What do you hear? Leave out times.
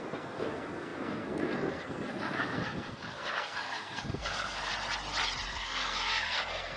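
Kingtech K140 model jet turbine of an F1 Fortune RC jet running in flight, swelling and easing in loudness as the jet passes and turns overhead, with a sweeping, phasing whoosh as it moves.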